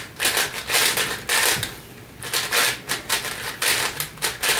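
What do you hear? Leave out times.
Rapid clicking and clacking of a magnetic 5x5 speedcube (Cubicle Angstrom Wushuang M) as its layers are turned at speed during a solve, with brief pauses between bursts of turning.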